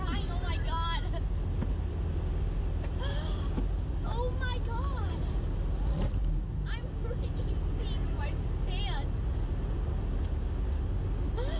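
Porsche 911 Targa 4 GTS's twin-turbo flat-six engine idling with a steady low rumble, with excited, wordless voices over it.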